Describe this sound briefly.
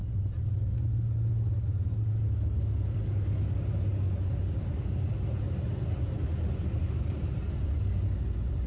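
Jet airliner's landing rollout heard from inside the cabin.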